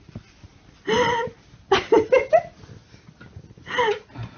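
Short, high-pitched vocal sounds: one held about a second in, a quick run of short ones at two seconds, and a brief falling one near the end.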